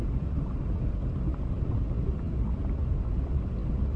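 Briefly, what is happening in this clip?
Underwater ambience: a steady low rumble with faint scattered ticks over it.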